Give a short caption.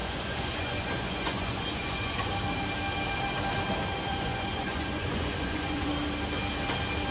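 Automatic edge banding machine running while an MDF panel is fed through it: a steady, loud mechanical drone with several held tones and a lower hum that comes and goes a few times.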